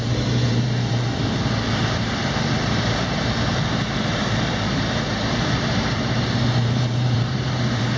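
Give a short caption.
Cabin drone of a SportCruiser light aircraft's Rotax 912 flat-four engine and propeller on final approach: a steady low hum at reduced power whose pitch shifts slightly a few times with throttle changes, over a rush of air noise.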